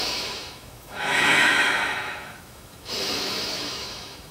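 A woman's slow, audible breaths: three soft swells of rushing air, each lasting a second or more, with short pauses between.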